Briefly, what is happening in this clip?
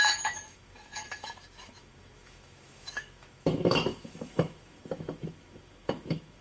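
Heavy steel Dana 60 axle parts (spindle, caliper bracket and knuckle) being handled and fitted together.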